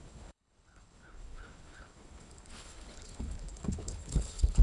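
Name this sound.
footsteps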